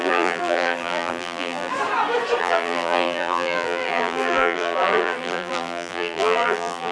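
Indistinct background chatter of several people talking at once in a room, with a few faint clicks.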